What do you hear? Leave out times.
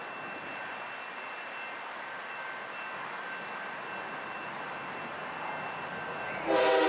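A BNSF diesel freight locomotive blows its air horn in two long blasts as it approaches.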